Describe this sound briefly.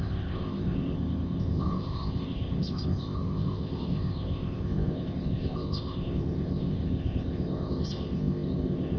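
Steady low rumble of outdoor background noise with scattered short bird chirps and calls.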